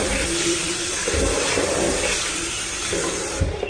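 Kitchen tap running into a plastic basin of wheat grains while a hand stirs them in the water, rinsing out empty husks. The tap is shut off about three and a half seconds in.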